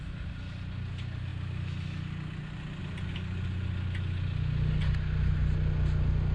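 A car engine idling steadily, a low hum that grows louder about four and a half seconds in, with a few faint clicks over it.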